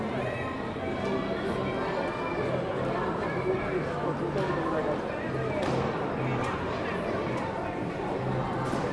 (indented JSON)
{
  "date": "2010-12-23 15:30:00",
  "description": "Varese, Einkaufszentrum, Dauerberieselung, Norditalien, Konsummeile",
  "latitude": "45.82",
  "longitude": "8.83",
  "altitude": "388",
  "timezone": "Europe/Rome"
}